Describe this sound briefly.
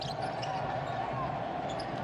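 Basketball being dribbled on a hardwood court over the steady hum of an arena crowd.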